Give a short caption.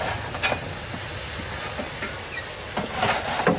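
Early steam locomotive standing in steam: a steady hiss with irregular louder bursts of escaping steam.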